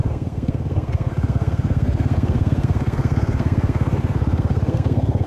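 Motorcycle engine running while riding, with a rapid, even beat of exhaust pulses that is a little quieter for about a second near the start, then steady.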